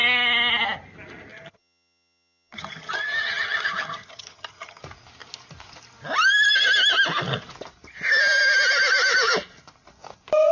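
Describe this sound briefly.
Two long, wavering goat bleats.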